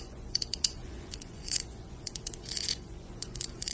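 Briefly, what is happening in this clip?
Long pointed acrylic nails tapping and scratching on a clear container of colored pencils, with the pencils clicking against one another.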